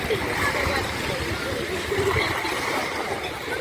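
Background chatter of several people's voices over the steady wash of small waves at the water's edge.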